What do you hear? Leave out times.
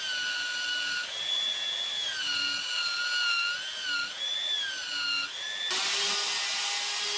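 Benchtop drill press running and boring into soft wood, with several short bursts of cutting noise as the bit bites.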